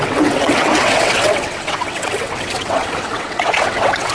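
Water lapping and trickling against a concrete dam wall and rocks at the water's edge, with a few sharp clicks near the start and again near the end.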